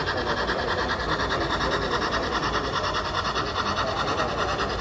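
On30-scale model steam locomotive running along a layout's track, giving a fast, even rhythmic clatter.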